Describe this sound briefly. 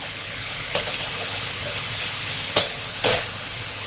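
Minced pork frying in a hot wok, with a steady sizzling hiss. A metal spatula repeatedly scrapes and taps against the wok as the meat is stirred, in runs of sharp clicks with calmer stretches of sizzle between them.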